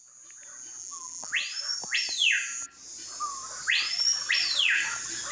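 Bird calls: two calls a couple of seconds apart, each a quick sweep up followed by a sweep back down, over a steady high-pitched drone.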